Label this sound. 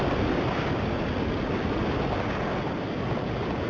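wind noise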